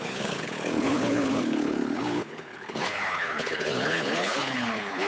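Two dirt bikes ridden past one after the other. The first engine runs loud for about two seconds and cuts off suddenly; the second revs up and down repeatedly as it comes through.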